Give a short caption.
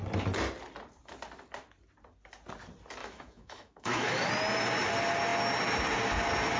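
A few sparse clicks.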